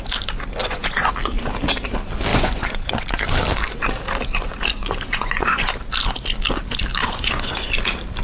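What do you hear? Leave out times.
Close-miked eating of cooked sea snails: chewing and biting of the snail meat, with many short clicks from the shells and the toothpick used to pick the meat out.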